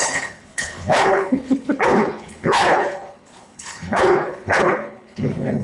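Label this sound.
dog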